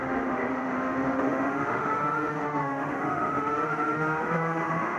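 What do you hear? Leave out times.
Racing kart engines heard onboard in a close pack. The kart's own engine note drops and climbs several times as the driver lifts into corners and accelerates out, with the engines of the surrounding karts running alongside.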